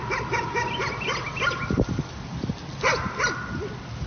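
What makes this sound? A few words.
dog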